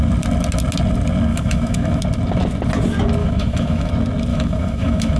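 Small Trekker tent wood stove burning hard: a steady low rumble with scattered sharp crackles and pops from the fire.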